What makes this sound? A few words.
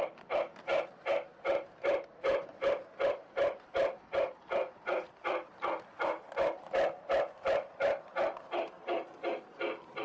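model train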